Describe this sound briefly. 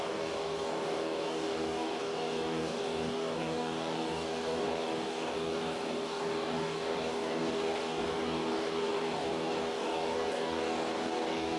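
Single-engine light airplane's piston engine and propeller running steadily, heard from inside the cockpit.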